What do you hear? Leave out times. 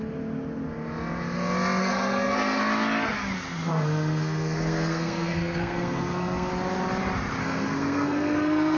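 Alfa Romeo race cars accelerating hard down the track.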